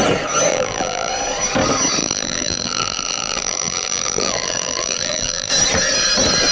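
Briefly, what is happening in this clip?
Electric motor and drivetrain gears of a 1:10 scale RC rock crawler whining as it crawls over rock. A steady high whine sits under whining tones that shift up and down with the throttle, and there are two or three sharp knocks.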